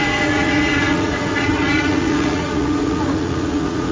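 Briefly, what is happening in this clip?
STYLECNC STM1325CH CNC router spindle machining a wooden door panel: a steady machine hum.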